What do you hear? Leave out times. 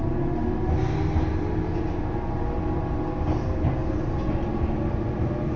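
Electric commuter train heard from inside the carriage, running with a steady hum.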